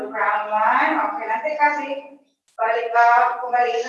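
Speech only: a voice talking, with a brief pause about two and a half seconds in; the words are not made out.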